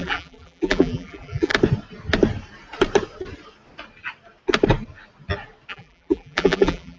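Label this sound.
keyboard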